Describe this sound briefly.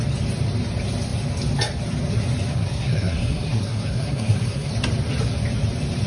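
Steady low machine-like rumble.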